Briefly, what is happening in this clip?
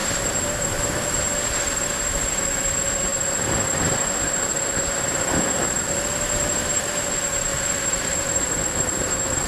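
Brushless motors and propellers of a 250-size FPV quadcopter in flight, heard from its onboard camera: a steady whine that wavers slightly in pitch as the throttle changes, over a rush of air. A thin, steady high-pitched tone runs underneath.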